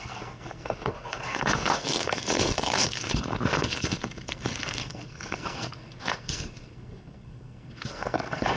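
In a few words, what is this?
plastic wrapper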